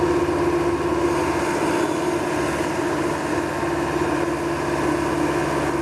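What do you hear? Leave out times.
Caterpillar 420E backhoe loader's diesel engine running steadily while the backhoe arm digs.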